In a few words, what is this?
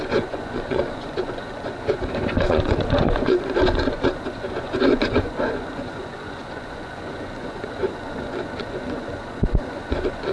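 scuba gear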